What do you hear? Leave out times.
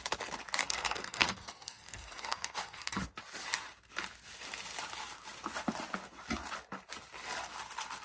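Cellophane bags and tissue paper crinkling and rustling as a small order is packed into a cardboard box. Two long stretches of handling, with a quieter middle broken by a few sharp clicks.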